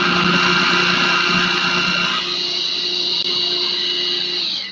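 Food processor motor running steadily with a whine, blending thick basil pesto that now circles freely around the bowl. Its whine shifts a little about halfway through, and near the end the motor is switched off and winds down.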